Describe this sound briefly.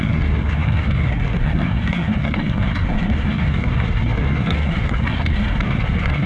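Steady cabin noise from a car driving on a wet road: engine and tyres running, with rain on the windscreen.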